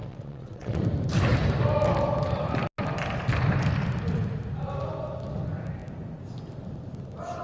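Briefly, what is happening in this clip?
Indoor five-a-side football in a large echoing hall.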